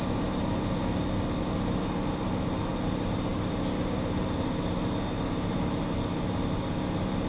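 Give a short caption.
Mercedes-Benz Citaro II city bus heard from inside the passenger cabin while under way: a steady engine hum over road rumble.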